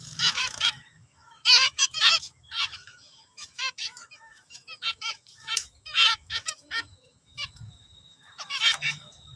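Zebra finches calling and singing: about half a dozen short bursts of quick, repeated pitched notes with pauses between them.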